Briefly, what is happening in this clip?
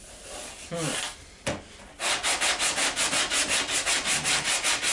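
40-grit sandpaper on a hand sanding block scrubbing back and forth over cured Roberlo body filler. It begins with a few soft strokes and a short knock.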